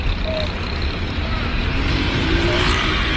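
Street traffic: a steady low rumble of vehicles, with one engine rising in pitch as it speeds up past in the second half.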